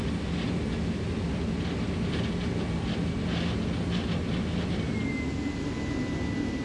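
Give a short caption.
Steady low drone of a harbour ferry's diesel engines under way, heard from the deck, with a faint high whine over it.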